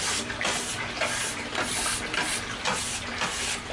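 A small stiff-bristled hand brush scrubbing a sliding door's metal track: a steady run of short scratchy strokes, about two a second.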